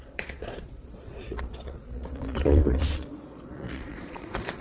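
Someone eating: faint chewing and small clicks, with one dull bump and a short sharp clack about two and a half seconds in.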